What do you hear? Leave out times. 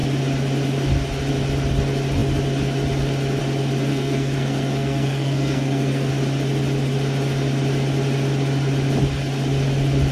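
Steady, constant-pitch low mechanical hum of an engine or machine running at idle.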